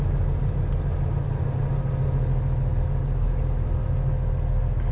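Semi truck's diesel engine running at low speed as the truck rolls slowly, heard inside the cab as a steady low drone.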